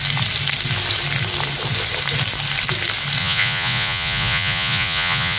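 Chopped green chillies and whole spices (cumin, black pepper, fenugreek seeds) sizzling and crackling steadily in hot oil in an iron kadhai, the tempering for kadhi.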